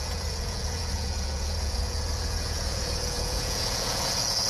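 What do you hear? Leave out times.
A 2009 Peterbilt's Cummins ISX six-cylinder diesel idling steadily, heard close up in the open engine bay.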